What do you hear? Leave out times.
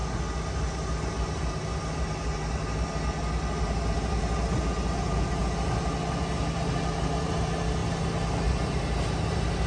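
CSX diesel-electric freight locomotives running steadily with a deep engine drone, growing gradually louder.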